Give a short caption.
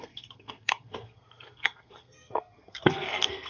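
Close-up chewing and biting of people eating roti with tomato chutney by hand: a dense, irregular run of wet mouth clicks and small crunches.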